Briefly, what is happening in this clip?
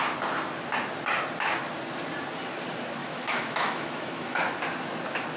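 Chalk tapping and scratching on a blackboard during handwriting: a string of sharp, irregular clicks in quick clusters.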